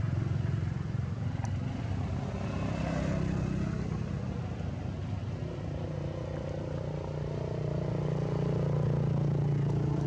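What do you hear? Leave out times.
Low engine noise from motor vehicles, swelling and fading several times.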